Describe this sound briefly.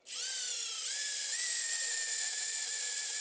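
Electric drill with a twist bit boring into a metal tube held in a vise.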